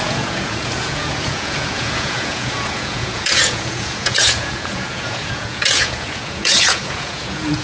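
A metal spatula stirring and scraping cow offal and vegetables around a steel wok over steady frying. The spatula scrapes against the wok about five times in the second half, at uneven intervals.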